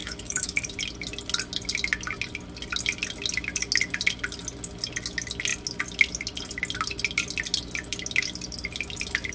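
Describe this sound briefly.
Aquarium filter water trickling and dripping into a turtle tank in a constant, irregular patter. A steady low hum runs underneath.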